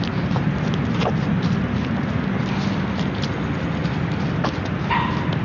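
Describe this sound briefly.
Footsteps through dry, matted grass and fallen leaves, a run of soft irregular crunches and clicks over a steady low background rumble.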